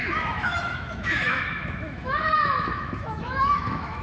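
Children shouting and calling out during a futsal game: about four short, high-pitched shouts roughly a second apart.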